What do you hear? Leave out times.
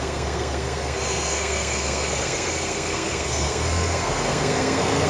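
Diesel railcar's engine and running gear heard from inside the carriage as the train climbs the grade.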